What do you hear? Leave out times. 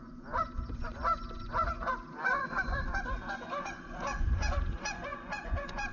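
A flock of geese honking.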